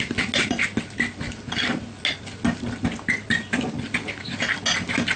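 Metal spoon stirring thick chocolate cookie dough in a glass bowl, with irregular clinks and scrapes of the spoon against the glass and a few short ringing clinks.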